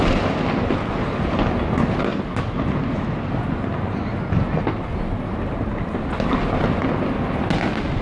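Fireworks going off across a city: scattered irregular bangs of varying distance over steady background noise, with the loudest, sharpest bang near the end as a shell bursts overhead.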